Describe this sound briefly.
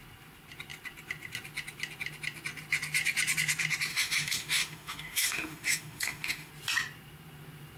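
Close-miked handling sounds of makeup being worked into clear slime: scattered sharp clicks and taps, with two longer stretches of dense crackly scraping.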